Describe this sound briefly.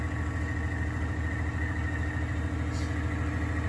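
Heavy turbocharged racing-truck diesel engines idling with a steady low drone.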